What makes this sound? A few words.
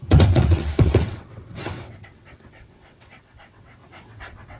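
dog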